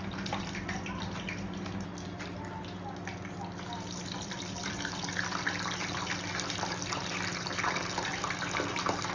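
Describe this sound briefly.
Kitchen tap running at a sink, with small clicks and clatter, over a steady low hum.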